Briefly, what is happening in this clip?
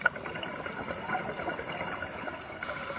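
Underwater sound through a diver's camera housing: faint crackling and bubbling from a scuba dive.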